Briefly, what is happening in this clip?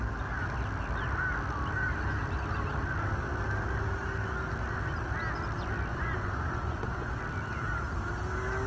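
E-flite T-28 Trojan RC plane's electric motor and three-blade propeller droning in flight, its pitch drifting slowly up and down as the plane circles.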